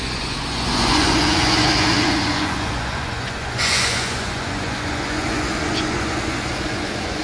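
Diesel coach bus pulling slowly past and driving away. The engine is loudest in the first couple of seconds, with a low steady whine, and there is a short hiss of air about four seconds in.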